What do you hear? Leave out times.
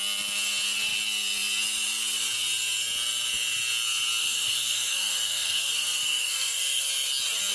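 Cordless angle grinder with a cut-off disc cutting through a worn miniature-railway rail: a loud, steady grinding whine whose pitch sags and recovers as the disc bites.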